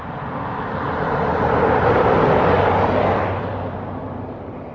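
A vehicle passing by: a rushing noise that swells for about two seconds, peaks near the middle and fades away.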